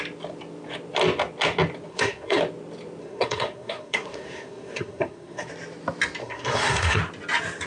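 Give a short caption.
Irregular clicks, taps and knocks of a metal PCIe expansion card and its bracket against the PC case as it is worked into the slot.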